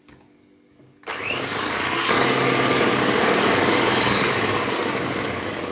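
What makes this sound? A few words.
hand mixer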